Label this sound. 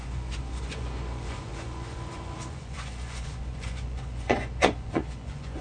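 mannequin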